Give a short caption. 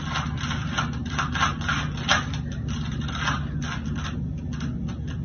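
Plastic 3x3 Rubik's cube being turned fast: quick runs of small clicks as the layers snap round, in irregular bursts with short pauses, over a steady low hum.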